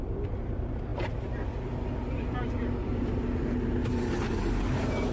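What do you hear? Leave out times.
Heavy diesel engines running steadily, heard from inside a semi-truck's cab, while the mired truck is pulled out of the mud.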